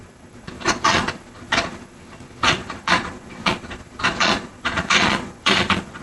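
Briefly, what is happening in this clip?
Metal hardware of a snare drum being handled while a new head is fitted: irregular clicking, scraping and rattling of the hoop, lugs and tension rods in bursts with short pauses.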